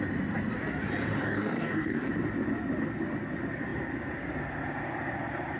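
Metra commuter train's double-deck cars rolling past on the rails as the train departs, the noise fading steadily from about halfway through as the rear cab car pulls away.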